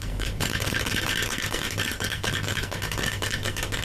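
Clear plastic travel perfume container being handled close to the microphone: a quiet, rapid run of soft clicks and rustles from fingers and nails on the plastic.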